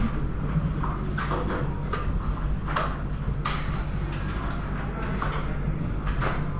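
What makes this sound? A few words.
construction work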